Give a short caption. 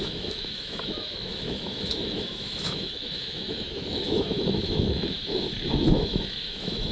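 Night insects chirring in a steady high-pitched drone, over which come irregular low rustling and bumping surges as the person moves through the ditch vegetation and handles the camera and crab bag.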